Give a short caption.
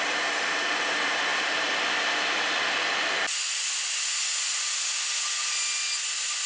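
Overhead router spindle running with a steady high whine while a 12 mm bit mills a slot into a curved wooden piece.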